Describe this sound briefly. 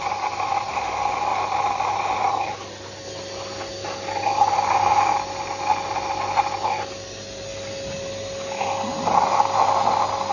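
Vacuum cleaner running with a narrow tube attachment, sucking water out of a spark plug well. A steady motor whine runs under a rushing, slurping airflow that swells and fades as the tube moves in the port.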